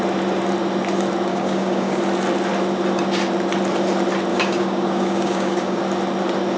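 A steady, even electrical hum from a kitchen appliance, with soft scrapes and faint clicks of a spatula stirring thick banana bread batter in a glass bowl.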